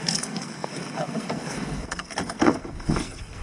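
A canoe being paddled: a wooden paddle knocks and splashes against the canoe's hull in a run of short knocks in the second half. Wind rumbles on the microphone over it.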